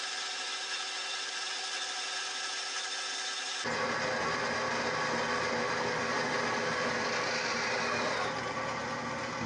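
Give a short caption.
Horizontal metal-cutting bandsaw running and cutting through a metal bar: a steady whine with several ringing tones from the blade.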